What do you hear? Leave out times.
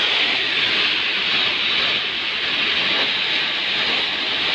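High-pressure water jet washing out the outlet of a concrete batching plant's mixer hopper. The spray and the plant machinery make a steady, loud hiss that does not change.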